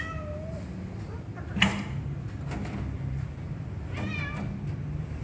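Domestic cat meowing twice, short calls that bend in pitch, with a single sharp click about one and a half seconds in.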